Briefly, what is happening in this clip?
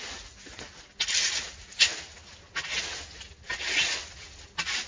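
Dry dead yucca leaves being scraped up and gathered off grass and gravel.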